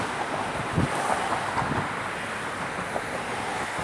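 Steady road-traffic noise on the bridge mixed with wind on the microphone, with a brief low bump about a second in.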